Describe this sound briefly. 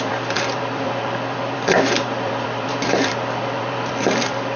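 Chef's knife chopping green beans on a wooden cutting board.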